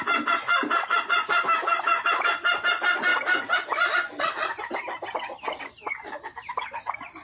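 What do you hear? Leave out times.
Pheasants and other fowl calling and clucking in their pens.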